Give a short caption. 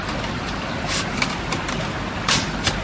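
Domestic ducks quacking in short, sharp runs of calls.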